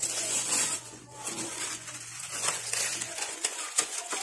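Plastic cling wrap crinkling and crackling as it is stretched and pressed over oval aluminium llanera molds filled with raw ground meat. A low steady hum underneath stops about three seconds in.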